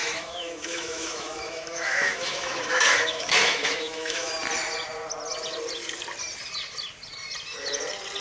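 A cow being milked by hand into a steel pail, with two sharp knocks about half a second apart near the middle, over a steady pitched hum.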